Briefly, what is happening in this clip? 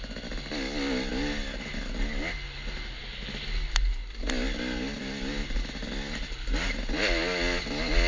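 A KTM enduro dirt bike's engine, heard from the rider's helmet, revving up and down again and again as it is ridden hard along a woods trail, with occasional knocks from the bike over rough ground.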